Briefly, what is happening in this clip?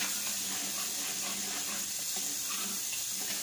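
Tomato, ginger-garlic and spice masala sizzling in oil in a metal pot, stirred with a metal spoon, with irregular scrapes and clinks of the spoon against the pot.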